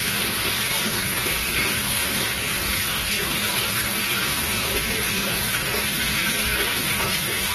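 Steady rushing background noise with a low rumble beneath it, even throughout.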